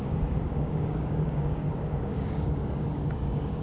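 Steady hum of a cruise ship's machinery over a low, uneven rumble.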